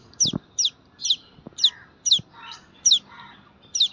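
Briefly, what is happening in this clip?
Lesser whistling duck duckling peeping.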